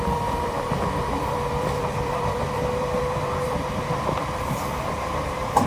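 A Merseyrail electric train running at speed, heard from inside the carriage: a steady rumble of the wheels on the track with a steady whine over it. A single sharp click about five and a half seconds in.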